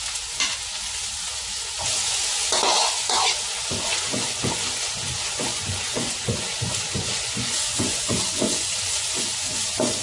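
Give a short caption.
Diced onion frying in hot oil in a non-stick pan, the sizzle rising as it goes, with a wooden spatula knocking and scraping it in and stirring.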